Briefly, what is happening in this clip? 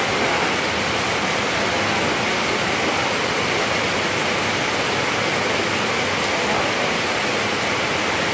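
Light rain falling: a steady, even hiss.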